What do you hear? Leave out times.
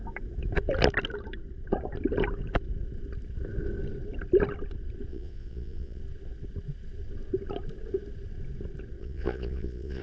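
Water sloshing and gurgling around an action camera held half-submerged at the sea surface.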